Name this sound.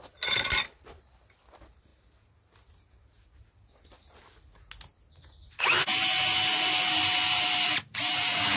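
drill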